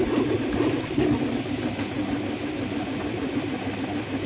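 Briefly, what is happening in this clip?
Original Prusa Mini 3D printer printing.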